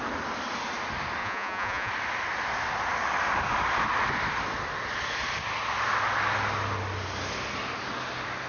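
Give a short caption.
Twin-engine jet airliner's engines running loud just after touchdown and through the rollout, the noise swelling and easing several times in a strong wind.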